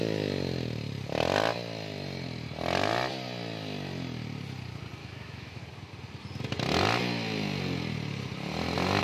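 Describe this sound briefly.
Yamaha Jupiter's single-cylinder four-stroke engine blipped repeatedly through its stock muffler, which has been gutted and refitted with a homemade baffle.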